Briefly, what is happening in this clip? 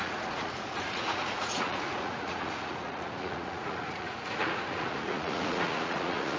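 Demolition excavators, a Liebherr 936 and Cat machines, running their diesel engines while their grabs work broken concrete: a continuous loud clatter and crunching of rubble with frequent knocks, no let-up.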